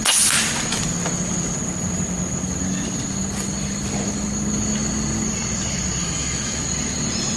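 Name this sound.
air rifle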